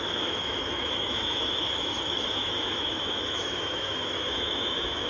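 Night insects, such as crickets, keeping up a steady, unbroken high-pitched trill over a faint background hiss.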